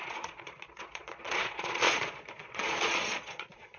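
Sheet of wax paper crinkling and rustling as it is unrolled and handled, in uneven bursts, loudest around halfway through and again about three seconds in.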